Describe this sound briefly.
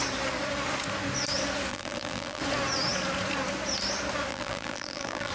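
Insects buzzing steadily in the surrounding forest.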